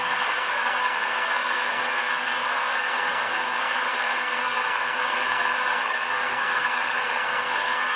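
500-degree electric heat gun running steadily, its fan blowing hot air in a constant rush with a faint hum in it.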